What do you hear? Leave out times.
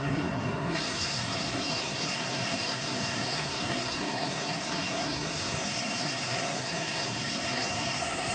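Helicopter turbine engine and rotor running steadily while hovering, heard loud from the open cabin door.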